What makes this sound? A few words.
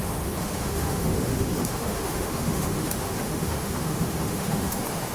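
rain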